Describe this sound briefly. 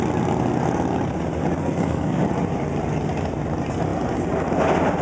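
Excursion boat's engine running steadily at the dock, a low hum under a constant wash of noise that swells briefly a couple of times.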